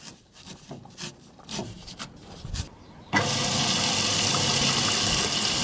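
A few light knocks and clicks at an automatic livestock water drinker, then about two-thirds of the way in water suddenly starts rushing through the drinker's float valve with a steady loud hiss as it begins to fill.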